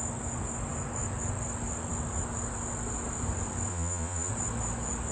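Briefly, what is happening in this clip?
Insects trilling in a high, steady, unbroken chorus, with a low steady hum and a faint low rumble underneath.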